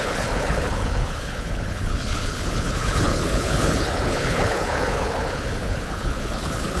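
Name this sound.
sea waves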